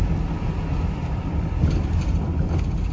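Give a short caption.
Car driving along a road, heard from inside the cabin.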